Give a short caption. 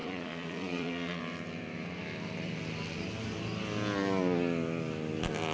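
Several tuned four-stroke 130cc racing motorcycles running hard past the trackside, their engines rising and falling in pitch as they rev, shift and ease off for the corner, with more than one bike heard at once.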